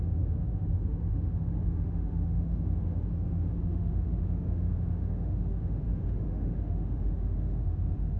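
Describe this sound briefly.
Steady low rumble of a car driving at city speed, engine and tyre noise heard from inside the cabin.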